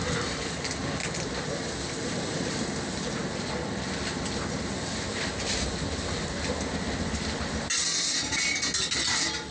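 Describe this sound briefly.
Handling of a skewered roast pork belly on a wooden chopping board.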